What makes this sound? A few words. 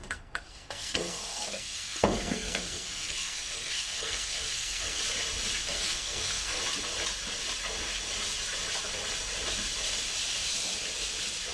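kitchen tap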